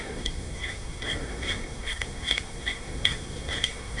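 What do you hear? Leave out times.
Small precision screwdriver turning a screw into the titanium handle of a Bestech Shodan folding knife.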